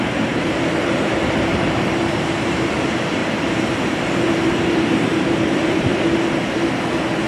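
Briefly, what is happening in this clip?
Jet airliner engines running at an airport: a steady rumble and hiss with a constant low hum, with no clear rise or fall.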